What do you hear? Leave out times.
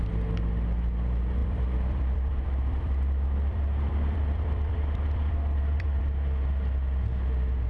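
Steady low wind buffeting and road noise on a camera mounted outside a car driven on a wet track.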